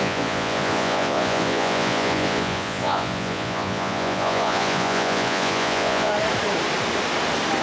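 Steady rushing outdoor background noise, with faint distant voices now and then.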